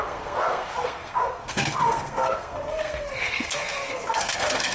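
A dog giving repeated short, excited yips and whines, with a few sharp clicks about one and a half, three and four seconds in.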